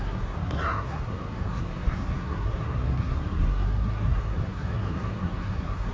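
A single short, falling animal cry about half a second in, with a fainter second one just after, over a steady low rumble.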